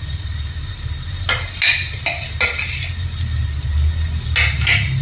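Spatula scraping and clinking against a nonstick frying pan while a spice paste fries in oil with a light sizzle. Short scrapes come in three pairs, near the middle and near the end.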